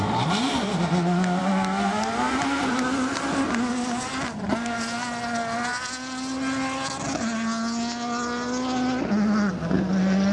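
Rally car engine running hard, its pitch climbing and falling in steps as it revs and changes gear, with a sharp crack about four and a half seconds in.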